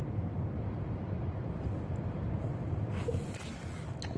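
Steady low rumble of background noise, with a brief rustle of a paper napkin about three seconds in and a light click soon after.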